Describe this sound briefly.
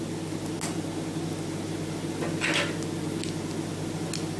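Small plastic Kinder Surprise figurine parts being handled and snapped together by hand: three sharp clicks.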